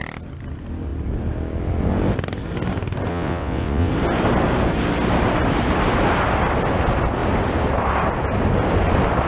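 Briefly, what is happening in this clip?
ATV engine running under throttle, heard from on the machine over a steady rush of wind and trail noise.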